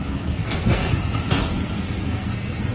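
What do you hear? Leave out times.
Passenger carriage of a steam-hauled heritage train rolling slowly along the platform, a steady low rumble with a few irregular clicks of the wheels over rail joints, heard from an open carriage window.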